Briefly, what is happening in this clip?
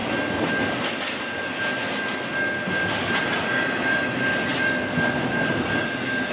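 Intermodal freight train cars rolling past close by: a dense rumble and clatter of steel wheels on the rails.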